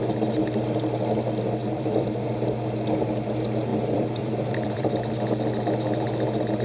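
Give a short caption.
Aquarium water steadily bubbling and churning over a constant low hum.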